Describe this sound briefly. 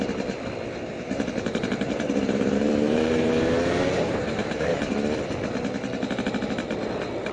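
Yamaha YZ250 dirt bike's single-cylinder two-stroke engine being ridden.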